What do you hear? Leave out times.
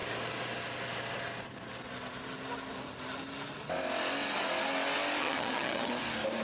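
Off-road 4x4 engine revving under load as it crawls over a dirt bank, its pitch wavering.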